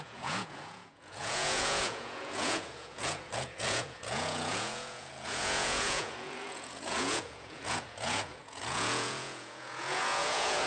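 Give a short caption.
A monster truck's engine revving hard in repeated bursts that rise and fall, broken by loud bangs and crashes as the truck lands its wheelies and climbs onto crushed cars.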